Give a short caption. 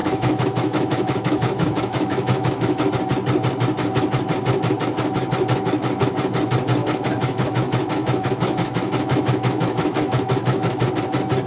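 CNY portable computerised embroidery machine stitching a design in its hoop: a rapid, steady needle-and-motor rhythm over a mechanical hum.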